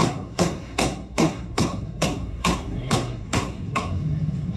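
A hammer striking repeatedly at an even pace, about two to three blows a second, each with a short metallic ring. The blows stop about four seconds in.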